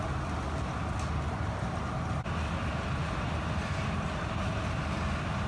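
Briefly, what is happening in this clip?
Steam-powered sawmill running steadily: a constant low machinery rumble.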